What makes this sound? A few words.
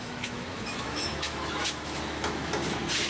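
engine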